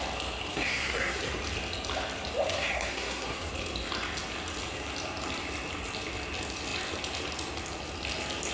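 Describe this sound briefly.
Steady sound of running water.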